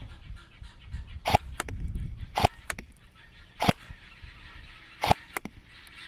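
AIRO TW electric airsoft M4 replica fired in single shots: five sharp cracks roughly a second apart, most followed by a fainter click a fraction of a second later.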